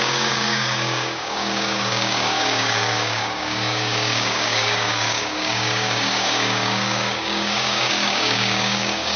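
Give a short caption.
Monster truck engine running at high revs.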